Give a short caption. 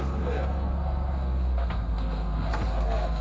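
A boat's engine drones steadily and loudly, with a few indistinct voices over it.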